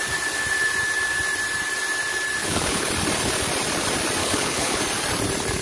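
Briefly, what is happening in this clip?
An angle grinder's disc grinding down a stainless steel shaft that is spinning in an electric drill, used as a makeshift lathe, with a loud, harsh hiss.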